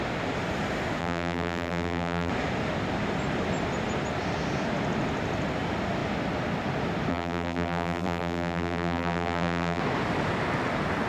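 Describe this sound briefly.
Steady rushing noise of ocean surf breaking in the distance, with wind on the microphone.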